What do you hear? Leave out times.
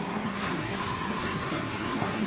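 Cat 980G wheel loader's diesel engine running under load.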